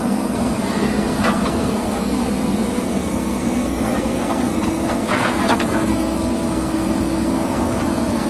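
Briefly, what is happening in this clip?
JCB backhoe loader's diesel engine running steadily, with scattered knocks and cracks of the bucket striking and breaking rock.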